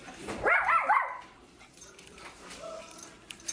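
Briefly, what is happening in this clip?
Yorkipoo puppy barking in short, high-pitched yips.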